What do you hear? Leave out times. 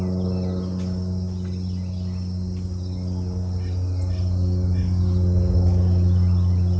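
Cessna 208B Grand Caravan turboprop flying high overhead.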